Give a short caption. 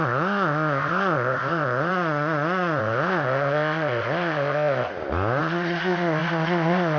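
Chainsaw cutting into the trunk of a white fir, its engine speed wavering rapidly up and down under load in the cut.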